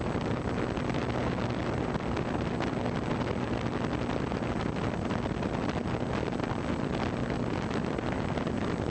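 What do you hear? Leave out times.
Multirotor drone's motors and propellers running steadily while hovering, heard close up from the camera mounted on it: a loud, even buzz with a steady low hum.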